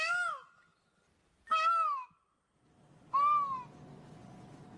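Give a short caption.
Peacock (Indian peafowl) calling.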